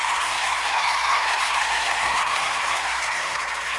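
A large audience applauding steadily, easing off slightly near the end.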